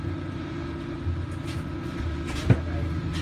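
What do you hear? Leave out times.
A steady low mechanical hum with a few sharp clicks.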